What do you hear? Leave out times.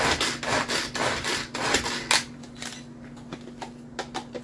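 Tupperware pull-cord chopper chopping green onions: quick rasping, clicking runs as the cord is pulled again and again and the blades spin. There are two long runs with a short pause and a few sharp clicks between them.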